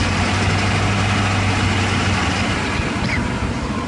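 A Ford's engine held at raised revs, heard from inside the cab with the heater blower running, for an alternator output test under electrical load. The steady engine note weakens a little past halfway.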